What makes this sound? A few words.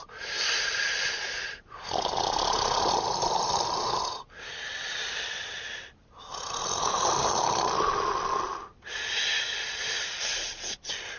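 dog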